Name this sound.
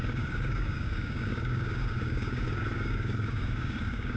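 ATV engine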